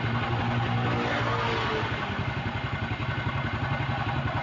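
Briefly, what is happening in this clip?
Motorcycle engine idling steadily.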